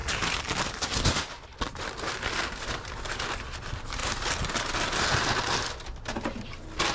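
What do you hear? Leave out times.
Brown paper bags rustling and crinkling as they are opened out and handled, a steady crackly rustle with brief pauses.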